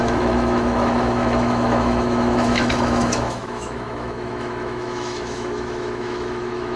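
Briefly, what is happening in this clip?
Benchtop drill press running steadily with a constant motor hum, drilling holes through aluminium wiggle-wire lock channel backed by a wood block, with a few sharp clicks from the bit.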